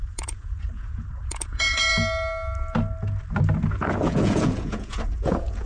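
Knocks and thumps, with a metal object struck about two seconds in and ringing for about a second and a half, over a steady low rumble.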